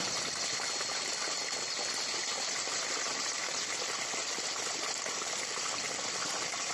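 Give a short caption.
Wood campfire crackling and hissing steadily, with a few sharper pops.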